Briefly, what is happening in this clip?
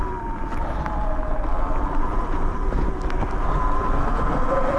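Sur-Ron Light Bee X electric dirt bike riding a rough dirt track: the electric motor's whine rises and falls in pitch with the throttle, over the rumble of wind and tyres.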